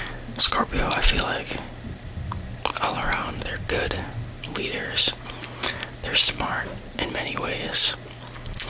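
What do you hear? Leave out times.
Close-miked whispering, with sharp mouth clicks between the words.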